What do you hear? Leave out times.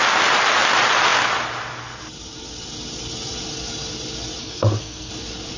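Chickpea-flour pancake batter sizzling loudly as it is poured into a hot non-stick frying pan.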